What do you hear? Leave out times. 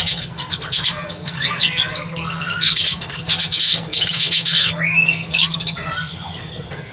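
A flock of budgerigars chirping and chattering.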